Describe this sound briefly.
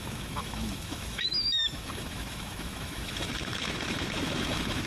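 A flock of gulls calling over and over while mobbing a pile of popcorn.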